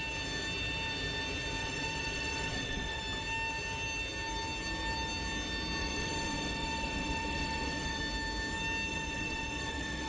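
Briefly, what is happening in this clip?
Steady high whine of a hydraulic pump running, one constant tone with several overtones, as hydraulic pressure is supplied to the Boeing 737's aileron power control unit during its operational check.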